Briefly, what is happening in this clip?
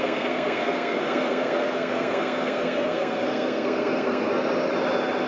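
Radio-controlled model wheel loader at work: a steady engine drone under the whine of its electric motors and hydraulics, which rises and falls as it drives into the gravel pile, fills its bucket and backs away.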